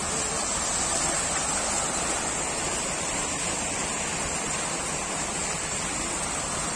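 Water from a tiered ornamental fountain's jets splashing steadily into its pool, a constant rushing hiss.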